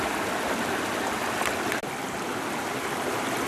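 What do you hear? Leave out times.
Shallow rocky stream running over stones in a steady rushing, burbling wash.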